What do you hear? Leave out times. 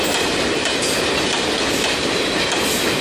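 Freight wagons rolling past: a steady rumble and clatter of wheels over the rail joints.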